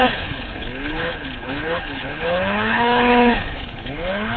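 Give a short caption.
Snowmobile engine revving.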